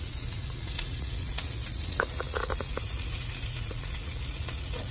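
Steady sizzle of oil frying in a hot pan. About two seconds in come a few brief mouth sounds of biting into and chewing a soft bun.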